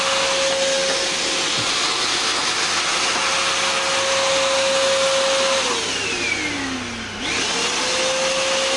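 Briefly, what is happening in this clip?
Disnie 1000-watt vacuum cleaner running with a steady motor whine over the rush of air, sucking up dirt through its floor nozzle.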